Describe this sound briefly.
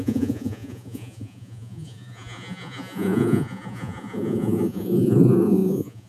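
Recorded horse neighing played through a TV's speakers.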